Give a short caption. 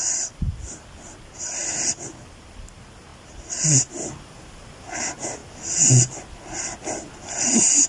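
Beagle puppy breathing in its sleep while dreaming: quick, irregular wheezy puffs and sniffs through the nose, with now and then a short low-pitched sound from the throat.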